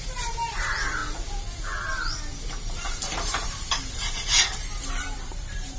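Two faint, harsh bird calls about a second apart, then a few light clicks of a metal spatula on the pan, the loudest about four seconds in.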